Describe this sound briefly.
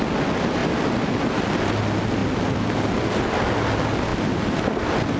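Wind rushing over the microphone of an FPV plane's onboard camera in flight.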